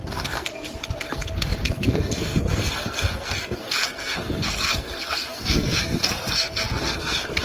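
Steel hand trowel scraping and rubbing over wet concrete in quick repeated strokes as the surface is smoothed, over a low rumble and a faint steady hum.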